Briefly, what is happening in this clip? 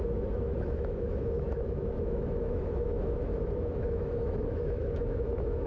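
Steady wind and road noise picked up by a camera on a road bike's handlebars at racing speed: a constant loud rumble with an unbroken mid-pitched hum from the tyres and frame.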